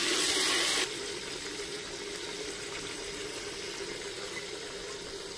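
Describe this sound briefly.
Hot oil with whole spices sizzling hard in a clay handi.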